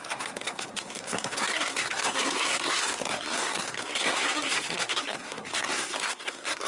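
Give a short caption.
Latex modelling balloons rubbing and squeaking against each other as they are twisted, wrapped and pinch-twisted by hand: a dense run of irregular squeaks and creaks.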